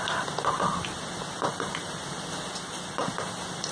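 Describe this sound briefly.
A woman whispering close to the microphone, her words broken up by irregular sharp clicks, many of them in quick pairs.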